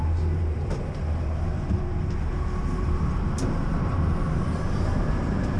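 Enclosed ski-lift cabin running through the lift station: a steady low rumble and hum of the cabin and lift machinery, with a few clicks and a faint whine in the middle.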